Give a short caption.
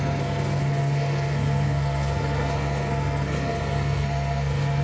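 Volute screw press sludge-dewatering machine running, with a steady hum from its motor-driven screws and several steady whining tones over a mechanical noise.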